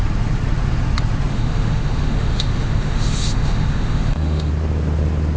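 Steady low hum of a 4-tonne truck's engine idling, heard inside the cab; about four seconds in the hum steps down and gets a little quieter. A few light clicks and a brief scrape come from a plastic spoon against a plastic food container.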